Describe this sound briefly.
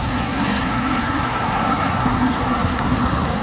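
A motor running steadily: a low rumble with a steady hum through it.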